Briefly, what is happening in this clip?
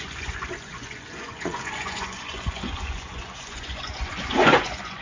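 Kitchen tap running steadily, its water splashing over raw pork ribs and a steel tray being rinsed in the sink.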